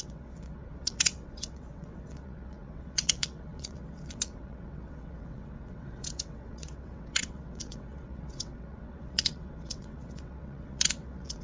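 Double-sided magnetic fidget slider clicking as its halves are slid and snap into their magnetic positions: irregular sharp clicks, some in quick pairs and threes.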